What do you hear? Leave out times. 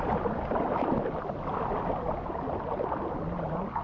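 Sea water sloshing and splashing close to the microphone as people wade through it: a steady, loud rushing with small clicks and knocks.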